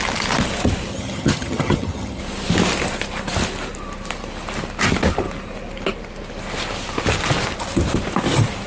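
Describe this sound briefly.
A series of irregular knocks and clicks, about a dozen, unevenly spaced, over a low steady hum.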